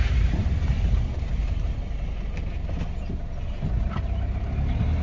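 4x4 motorhome's engine running with a steady low rumble as the vehicle moves slowly into floodwater covering the road.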